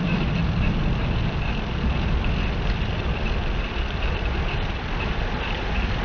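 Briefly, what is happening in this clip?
Steady wind rumble and road noise on a bicycle-mounted camera's microphone while riding.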